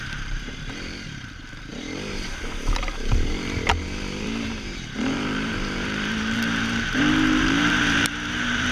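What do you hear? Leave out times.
Dirt bike engine running while being ridden, the revs rising and falling with the throttle.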